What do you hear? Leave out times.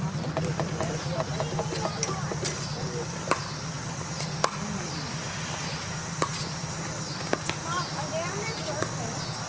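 Pickleball rally.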